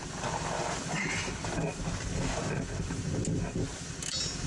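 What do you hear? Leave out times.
Hand ratchet with a 15 mm socket clicking rapidly as it backs off the sway bar bushing bracket bolts, over a steady low hum.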